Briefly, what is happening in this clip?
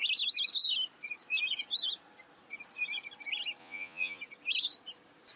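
Lesser whistling ducks calling: rapid, high-pitched whistled calls coming thick and overlapping.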